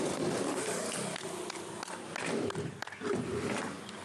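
Skateboard wheels rolling on a concrete bank, with a run of sharp clacks and knocks from the board, among them the pop and landing of an ollie over the gap.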